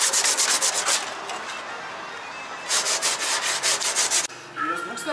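Sanding, an abrasive rubbing back and forth in quick, even strokes, about eight a second, in two runs with a softer stretch between.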